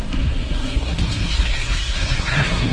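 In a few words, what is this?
wind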